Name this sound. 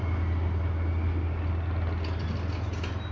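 freight train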